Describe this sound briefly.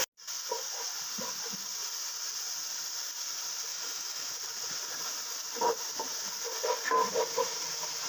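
Onion and spice masala sizzling as it fries down in oil with a little water, stirred and scraped around the pot with a wooden spatula.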